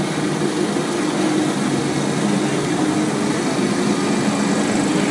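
PET bottle recycling line running: the conveyor and label-removing machine keep up a steady motor hum with an even hiss above it.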